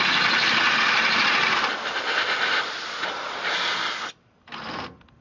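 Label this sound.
electric drill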